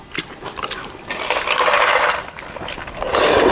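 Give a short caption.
Eating sounds: spaghetti being slurped and chewed, with scattered small clicks.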